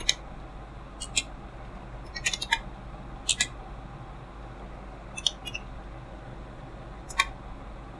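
Computer keyboard keystrokes: slow, scattered single key presses with pauses of a second or more between them.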